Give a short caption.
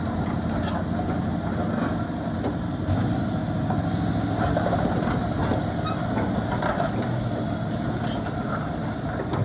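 Komatsu PC120 excavator's diesel engine running steadily while the boom and arm are worked.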